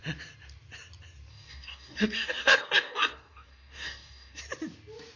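A small dog snorting and sneezing in short, sharp bursts, most of them about two to three seconds in, as he reacts to the strange taste of a multivitamin tablet.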